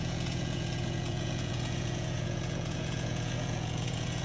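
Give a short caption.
Bobcat skid-steer loader's engine running steadily at a low, even speed as the machine creeps forward.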